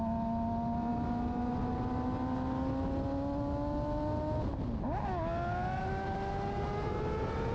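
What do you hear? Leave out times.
Sport motorcycle engine under way, heard from on board.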